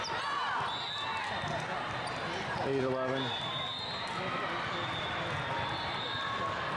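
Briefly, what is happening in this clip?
Steady din of a crowded, echoing sports hall: many overlapping voices, with volleyballs being hit and bouncing on the court floors.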